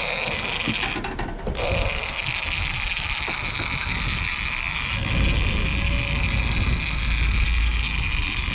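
Motorboat under way: the outboard engine running, water rushing along the hull and wind buffeting the microphone, with a steady high whine throughout. The low rumble grows stronger about four and a half seconds in.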